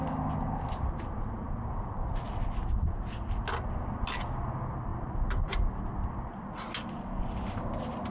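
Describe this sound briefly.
Clicks and knocks of a mower-blade sharpener jig being handled and set.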